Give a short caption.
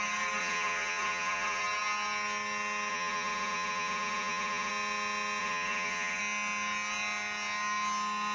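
Several Simplex fire alarm horns sounding together in a loud, continuous blare, with no pauses or temporal pattern.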